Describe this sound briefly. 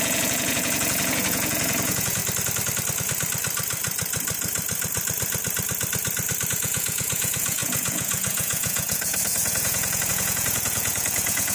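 Ruggerini diesel engine of a Toselli loader running with a rapid, even chug.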